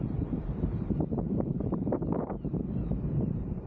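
Wind buffeting the microphone aboard a motor cruiser under way, in uneven gusts over the low, steady noise of its engine and the water.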